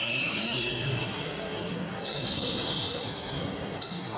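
Handball play on an indoor court in an echoing hall: several short, high squeaks of players' shoes on the court floor, with a ball bouncing.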